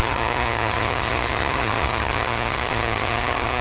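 Steady faint hiss with a low hum underneath, unchanging and without distinct events: the background noise bed of the recording.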